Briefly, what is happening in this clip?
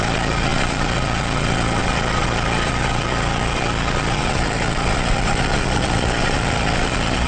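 Motorcycle engine running steadily.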